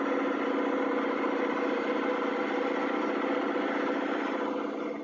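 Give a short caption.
Submerged arc welding machine running.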